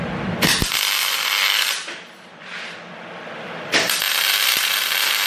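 MIG welding arc crackling and sizzling on a large steel nut, in two bursts of about a second and a half each, with a short faint one between. A steady low hum runs before the first burst.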